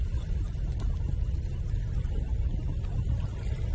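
Steady low rumble of wind buffeting a GoPro Hero 5's microphone, flickering constantly with no distinct events.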